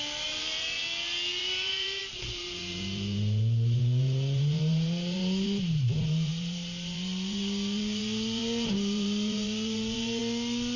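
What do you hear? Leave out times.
2017 Suzuki GSX-R1000's inline-four engine under full load on a dyno, rising in pitch through the gears and dropping back briefly at each upshift. The first pull runs on the stock exhaust.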